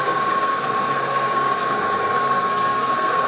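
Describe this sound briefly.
Lodge & Shipley metal lathe running under power feed, its tool taking a cut along a steel shaft and turning it down to size. A steady high-pitched whine rides over the machine's running noise.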